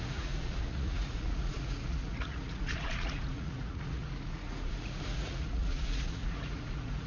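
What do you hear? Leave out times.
Sea water lapping and sloshing around boats, with a few brief splashes and a steady low hum underneath.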